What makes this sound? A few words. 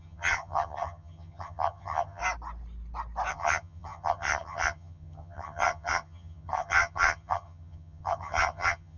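barking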